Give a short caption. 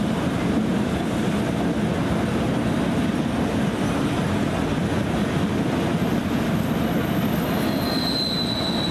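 Freight train of hopper wagons hauled by a diesel locomotive passing, a steady rumble and clatter of wagon wheels on the rails.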